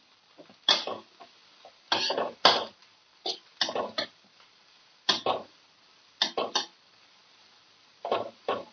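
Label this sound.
spatula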